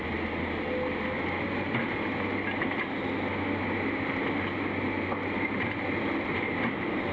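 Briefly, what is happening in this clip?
Steady low drone of diesel engines running: an idling diesel locomotive and a tracked excavator loading spoil, with a couple of faint knocks.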